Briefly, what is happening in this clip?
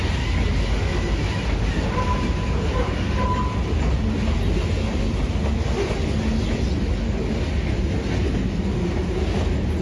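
Freight train cars rolling past: a tank car, lumber-loaded centerbeam flatcars and boxcars, with wheels clicking over the rail joints.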